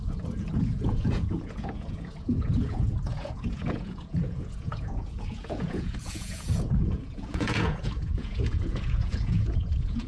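Water sloshing against a small fishing boat's hull, with irregular knocks, a short hiss, and a sharp, loud knock about seven and a half seconds in.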